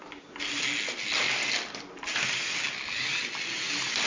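Zip Zap micro RC monster truck's tiny electric motor and gears whirring in a high buzz as it drives across a tiled tabletop. The buzz starts about half a second in and comes in spurts as the throttle is worked, with a short pause near the middle.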